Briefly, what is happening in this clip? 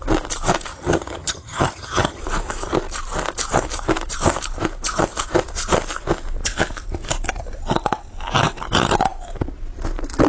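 Crushed ice being bitten and chewed close to a clip-on microphone.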